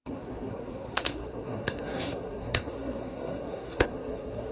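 Several sharp, irregularly spaced clicks over a steady low room hum.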